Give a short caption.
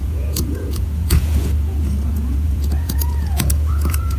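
Lock pick and tension wrench working in the keyway of a brass Abus 83/40 padlock, rocking the pins: irregular sharp metallic clicks and ticks, a few much louder than the rest, over a steady low hum.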